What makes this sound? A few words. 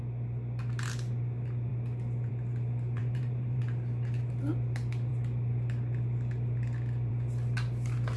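tape runner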